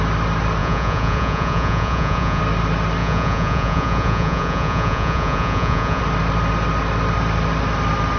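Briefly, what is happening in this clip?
NH Ghazi tractor's diesel engine running steadily under load as it drives a wheat thresher by belt, with a steady high whine from the threshing machinery over the engine.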